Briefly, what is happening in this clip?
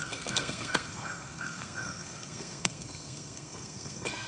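Insects chirring steadily in the woods, a high pulsing drone. Short rustles and clicks of sticks being handled and set at a small wood-burning stove come a few times.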